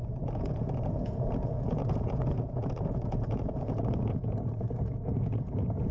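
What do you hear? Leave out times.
Mountain bike ridden fast on a forest dirt trail, heard through a bike-mounted camera: a steady loud rumble of tyres on the ground and the frame rattling over bumps, mixed with wind on the microphone.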